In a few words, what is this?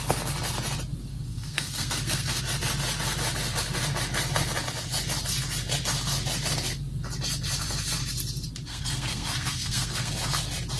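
paintbrush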